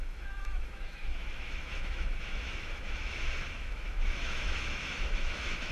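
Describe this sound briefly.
Wind buffeting the microphone of a camera on a mountain bike's handlebars during a fast downhill trail run, with the hiss of tyres rolling over dirt.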